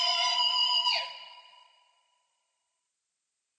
I have no idea if this is sounds real but i hope it does a little. I created this with virtual guitar program. I played with the pitch and volume. Its all free enjoy.
FREE